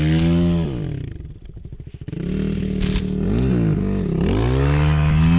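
Dirt bike engine being ridden on and off the throttle, its pitch rising and falling repeatedly. About a second in it drops back to a low, quiet tick-over for about a second, then picks up again.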